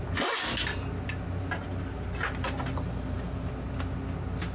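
Farm haying equipment running steadily next door, a low, even engine drone. Light metallic clicks of hand tools on an exhaust manifold come through it now and then.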